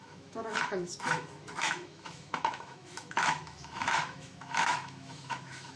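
Knife chopping a block of jaggery on a cutting board: a sharp knock with each cut, about ten cuts at an uneven pace of one or two a second.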